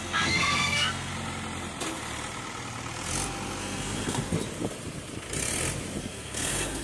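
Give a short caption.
Mahindra 575 DI tractor's four-cylinder diesel engine idling steadily.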